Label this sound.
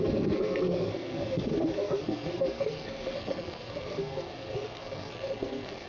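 scuba bubbles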